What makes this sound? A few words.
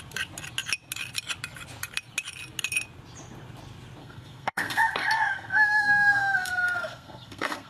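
rooster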